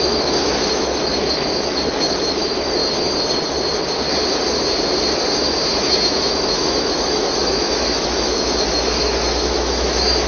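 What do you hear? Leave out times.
Helicopter engine and rotor noise heard from inside the cabin in flight: a steady, unchanging rush with a thin high whine above it.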